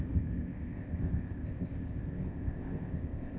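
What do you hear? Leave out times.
Intercity train running at speed, heard from inside the carriage: a steady rumble of the wheels on the track.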